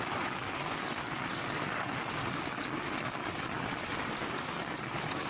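Heavy storm rain mixed with hail pelting down, a steady hiss dotted with many small sharp hits.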